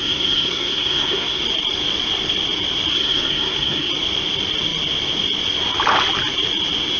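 A steady, high-pitched chorus of night insects such as crickets. One short, sharp sound cuts through it about five and a half seconds in.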